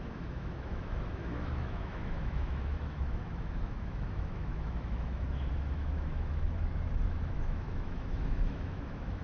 Praça do Marquês do Pombal - Lisbon Center on a Chilly Sunday Morning
Lisbon, Praça Marquês do Pombal, Sunday Morning, just before a military school parade.
Recorded on H6n Zoom with the XY mic capsule and the wind foam.
Lisbon, Portugal